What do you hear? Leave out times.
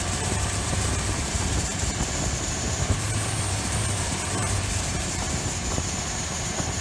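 Turbocharged diesel engine of a modified Thai longtail racing boat running hard under way.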